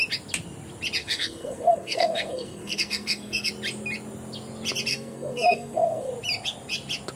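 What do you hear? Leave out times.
Small birds chirping and twittering in quick high notes throughout.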